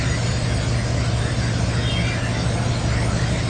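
Steady low electrical hum with faint hiss: the background noise of the recording's microphone line.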